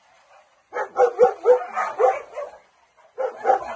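A dog barking in a quick run of sharp barks starting about a second in, then a shorter run of three more near the end.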